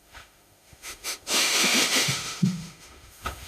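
A man noisily sipping thick coffee fluid gel from a glass: a hissing intake of air lasting about a second, starting a little under one and a half seconds in, followed by a short low hum.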